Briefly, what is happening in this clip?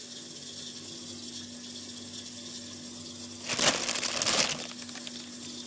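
Water running from a tap.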